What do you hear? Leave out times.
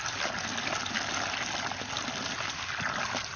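Tap water pouring into a metal basin full of eggplants and splashing as hands rub and rinse them.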